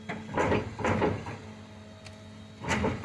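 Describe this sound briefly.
Machinery on a tilt-bed shed-hauling trailer running with a steady hum.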